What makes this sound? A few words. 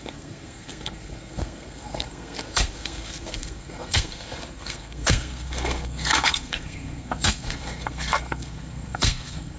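digging tool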